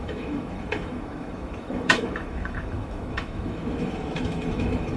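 A few sharp clicks and taps, the loudest about two seconds in, over a steady low background noise.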